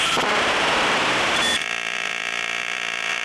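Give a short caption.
Dial-up modem connecting: a long, high, steady beep from the answering modem.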